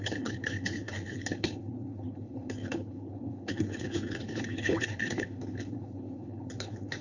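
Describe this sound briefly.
Plastic spoon stirring a wet aloe vera gel mixture in a small plastic bowl, tapping and scraping against the bowl in several spells of quick clicks, over a steady low hum.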